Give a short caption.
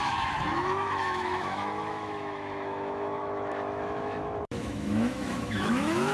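Chevrolet Corvette V8 driven hard with tires squealing. First its pitch rises and falls in a drift.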